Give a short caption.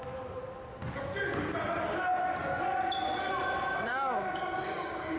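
Basketball game sounds in a large, echoing gym.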